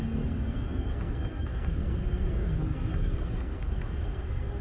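Steady low outdoor rumble, with a few faint short ticks about a second and three seconds in.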